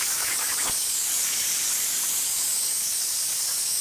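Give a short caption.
Hypertherm plasma torch on a CNC plasma table cutting 16 gauge mild steel, a loud steady high hiss.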